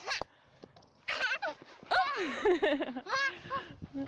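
A toddler's voice: several short wordless squeals and shouts, high-pitched and swooping up and down, the longest one around the middle.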